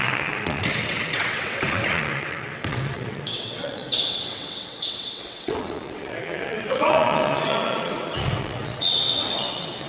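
Basketball game in a large sports hall: a basketball bouncing on the court floor, short high squeaks of trainers on the court at several moments, and players' voices calling out.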